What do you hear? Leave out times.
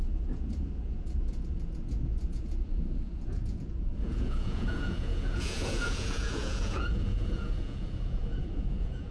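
Steady low rumble and clatter of a Korail Mugunghwa passenger train running, heard from inside the carriage.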